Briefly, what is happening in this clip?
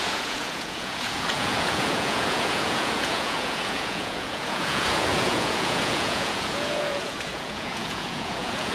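Small sea waves breaking and washing up the shore at the water's edge.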